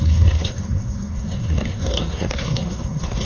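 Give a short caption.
A steady, high-pitched chorus of insects.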